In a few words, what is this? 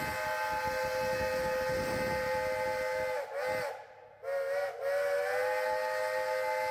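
steam whistle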